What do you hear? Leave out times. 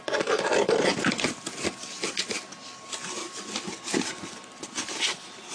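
Close scraping, rustling and clicking of things being scrabbled at and moved about.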